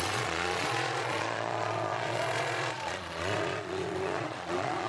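Mud-bog mega truck's engine revving up sharply and holding at high revs, then dipping and climbing again about three seconds in.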